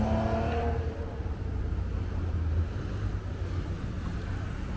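City street traffic, with a car passing close by in the first second or so, its engine humming, and low wind rumble on the microphone that eases after about three seconds.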